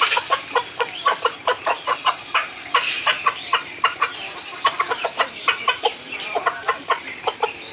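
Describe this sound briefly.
A rooster clucking rapidly and over and over, calling hens to food, with short bursts of rustling in dry leaves as it scratches.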